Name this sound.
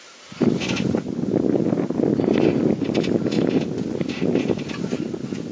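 rifle shot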